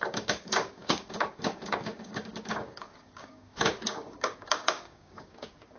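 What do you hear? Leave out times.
Small socket ratchet clicking in short, irregular runs of quick ticks while the gear lever's clamp bolt is nipped up.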